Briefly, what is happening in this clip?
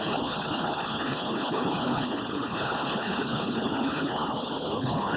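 Brazing torch flame hissing steadily at a copper refrigerant line joint while it is brazed.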